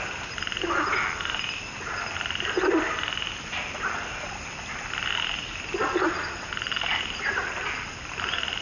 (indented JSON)
{
  "title": "Wucheng Village, Yuchi Township, Nantou County - Firefly habitat area",
  "date": "2016-04-19 19:04:00",
  "description": "Firefly habitat area, Frogs chirping\nZoom H2n MS+XY",
  "latitude": "23.93",
  "longitude": "120.90",
  "altitude": "756",
  "timezone": "Asia/Taipei"
}